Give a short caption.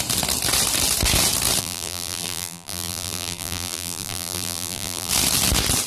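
Flutterby ground fountain firework burning.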